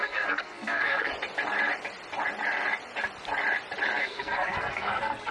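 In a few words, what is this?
animal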